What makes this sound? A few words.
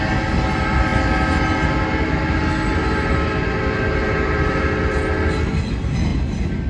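train horn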